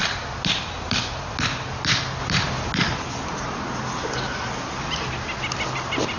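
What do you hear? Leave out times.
Wooden garden stake being hammered into the soil.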